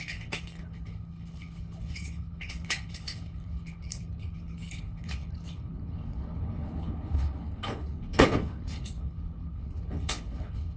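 Light metallic clicks and clinks of a small sheet-metal spill switch being handled, with one sharper click about three quarters of the way through, over a steady low hum.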